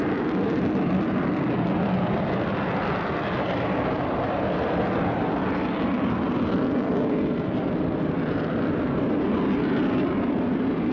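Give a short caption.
Avro Vulcan XH558's four Rolls-Royce Olympus turbojets at high power in a flypast.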